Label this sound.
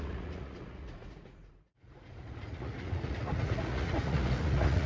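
train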